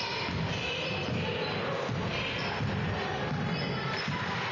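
Basketball dribbled on a hardwood gym floor, a regular run of bounces about two a second, with spectators' chatter behind.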